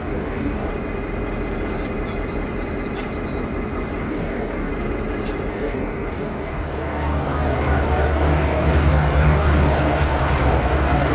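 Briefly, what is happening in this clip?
Two-stroke EMD diesel engines of CIÉ 141 class locomotives B141 and B142, running steadily at low power.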